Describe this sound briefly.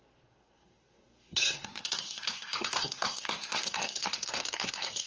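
Wire whisk beating egg yolks in a mixing bowl.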